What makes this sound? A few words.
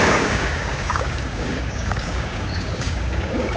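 water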